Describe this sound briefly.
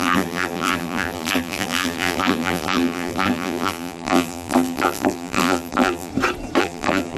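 Eggs frying in hot oil in a nonstick pan, a steady sizzle with a few light clicks.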